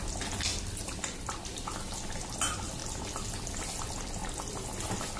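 Matar paneer gravy boiling in a kadai: faint bubbling with a few scattered soft pops.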